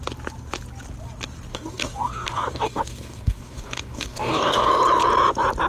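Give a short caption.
Pullets pecking feed from a hand-held plastic tray, their beaks tapping sharply and irregularly.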